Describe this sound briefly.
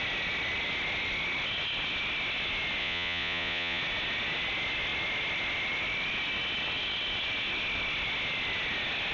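Handheld circular concrete saw cutting a groove in a concrete slab: a steady high motor whine over the grinding noise of the blade.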